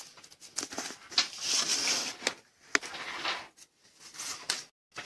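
Plastic rustling and sliding as a trading card is slipped into a soft plastic sleeve and then into a rigid clear plastic card holder, with a few sharp light clicks and taps of the plastic.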